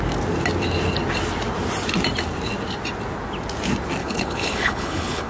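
Table knife cutting grilled kebab and flatbread on a plate, with a few short clinks of the blade against the plate.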